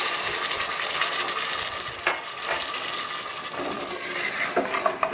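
Mutton and tomato masala sizzling in a hot pressure cooker as water is poured in, the hiss slowly dying down. A wooden spatula stirs the meat, knocking and scraping against the pot, a couple of times mid-way and more near the end.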